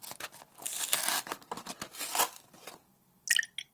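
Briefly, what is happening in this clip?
A paperboard Coolpis drink carton being prised open at its spout by hand.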